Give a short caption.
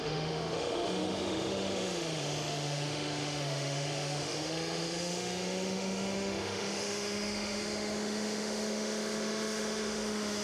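Turbocharged diesel farm tractor engine at full throttle, pulling a weight-transfer sled. The engine note climbs early, holds high.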